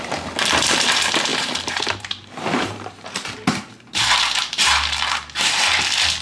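Reese's Puffs cereal poured from its box into a bowl: a loud, dry rattling hiss of pieces falling, in two long pours with a few separate clicks between them.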